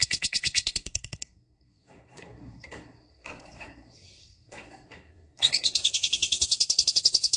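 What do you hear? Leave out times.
Female lovebird singing its ngekek: shrill, very fast chattering trills in several bouts.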